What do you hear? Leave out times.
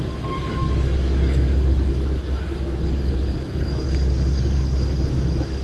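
Gornergratbahn rack-railway train running, heard from on board.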